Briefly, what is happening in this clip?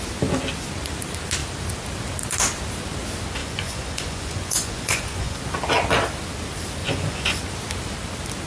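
Small Lego plastic pieces being handled and pressed together by hand.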